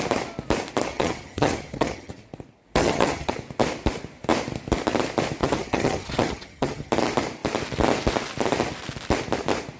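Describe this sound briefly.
Fireworks going off.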